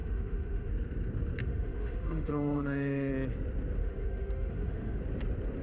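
Steady, loud wind buffeting an action-camera microphone on a small boat out on open water, with a short drawn-out voice sound about halfway through and a few light clicks.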